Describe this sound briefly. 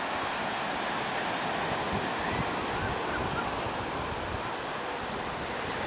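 Lake Michigan surf breaking on a sand beach: a steady rush of waves, with wind buffeting the microphone.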